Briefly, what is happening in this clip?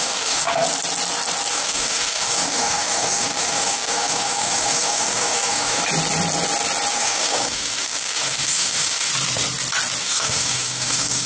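Stuffed bitter gourds sizzling steadily in hot oil in a steel kadhai, with a perforated steel spatula clicking and scraping against the pan now and then as they are turned.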